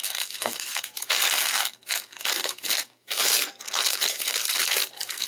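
A clear plastic packet holding folded fabric crinkles as it is handled, in a run of irregular rustles that come and go.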